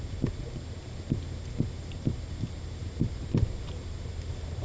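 About seven soft, dull thumps at irregular intervals, the loudest about three and a half seconds in, from a computer mouse being clicked and moved on the desk while writing letters in a paint program, over a steady low hum.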